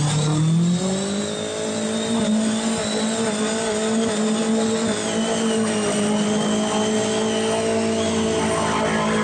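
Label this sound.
off-road vehicle engine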